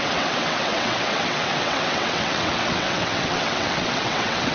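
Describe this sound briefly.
Waterfall and rocky mountain stream.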